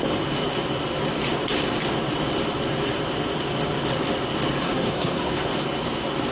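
Raw ground beef being squeezed and patted into a patty by hand, a faint squishing with a few soft pats.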